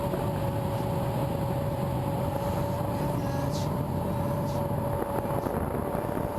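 Airflow rushing over the camera microphone in paraglider flight: a loud, steady buffeting with a thin, steady whistle above it.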